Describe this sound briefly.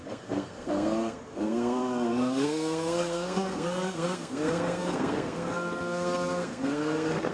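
125cc two-stroke dirt bike engine ridden hard: its pitch climbs steeply and drops again and again as the throttle is worked and the gears change.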